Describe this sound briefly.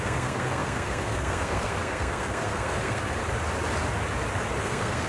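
Fountain jets and arcing sprays splashing down into the basin: a steady, unbroken splashing of falling water.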